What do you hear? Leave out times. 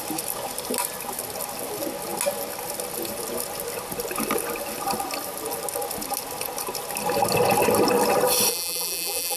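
Scuba diver breathing through a regulator underwater.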